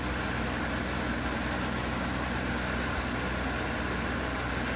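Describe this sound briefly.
Steady mechanical hum of a room, even throughout.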